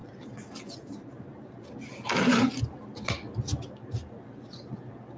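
Baseball cards sliding against each other as a pack is flipped through: a short rasp of card stock rubbing about two seconds in, then a sharp snap, with a few faint ticks.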